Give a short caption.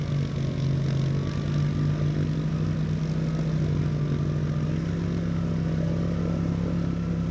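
ATV engines running under load while wading through deep water.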